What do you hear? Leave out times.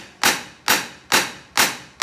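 Hammer blows, metal on steel: a few light clinks.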